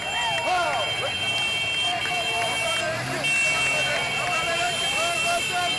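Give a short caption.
Excited street crowd cheering and shouting, many voices at once, with motorbike and car engines and horns sounding among them.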